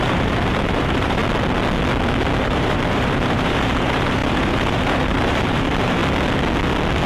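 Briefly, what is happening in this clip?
Loud, constant wind rushing over the microphone of a camera on a moving motorcycle, with the motorcycle's engine droning steadily underneath.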